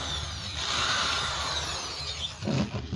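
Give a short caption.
Cordless drill driving screws into pallet-wood slats.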